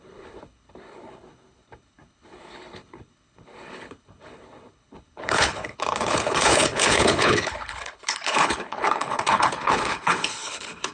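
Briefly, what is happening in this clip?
Cardboard and plastic toy packaging being handled and opened.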